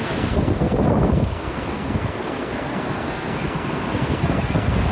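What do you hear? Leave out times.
Ocean surf breaking and washing up the beach, with wind buffeting the microphone.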